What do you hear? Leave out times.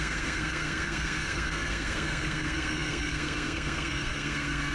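Sport motorcycle engine running at a steady cruise, its pitch drifting gently up and down with small throttle changes through the curves, over steady wind noise.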